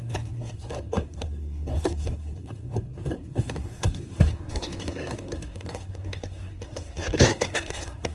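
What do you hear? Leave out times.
Inflated latex glow balloon handled close to the microphone: scattered rubbing, scraping and tapping on the rubber.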